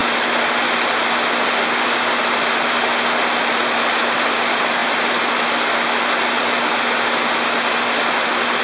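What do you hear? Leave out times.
Steady summer rain falling on open water and the ground, an even, unbroken hiss with no individual drops standing out. A faint steady low hum runs underneath.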